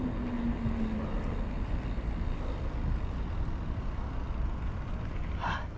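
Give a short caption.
Steady wind and road rumble from a moving bicycle.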